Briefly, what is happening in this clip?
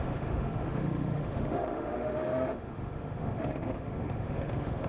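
KTM 50 SX mini dirt bike's small two-stroke engine running under way, its pitch holding steady.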